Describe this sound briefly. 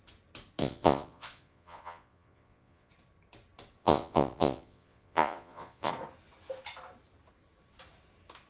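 Hammer knocking wall anchors into holes drilled in the wall, in short groups of two or three sharp blows with pauses between.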